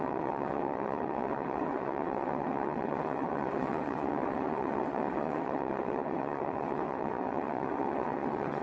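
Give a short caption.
Shin-Keisei car 252, an electric train with nose-suspended traction motors, running at a steady speed as heard from inside the cab: a steady drone of motor, gearing and wheels whose pitch holds level, with occasional clicks of wheels over rail joints.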